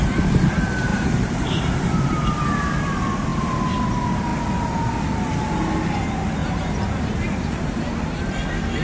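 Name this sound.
siren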